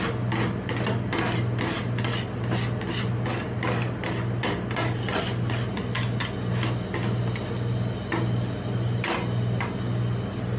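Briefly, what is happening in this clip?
Metal spatula blades chopping and scraping raspberries and freezing red sauce on the steel plate of a rolled-ice-cream cold plate.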